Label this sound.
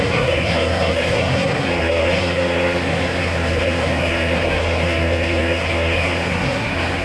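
sprayer engine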